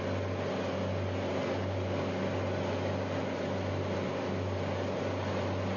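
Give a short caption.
Steady mechanical drone of running chiller machinery: a strong low hum with several held tones over a rushing noise.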